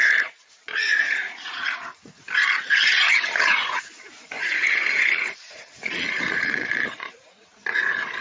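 Warthog squealing in distress as a leopard holds it down: about six loud, long, high squeals in a row, with short gaps between them.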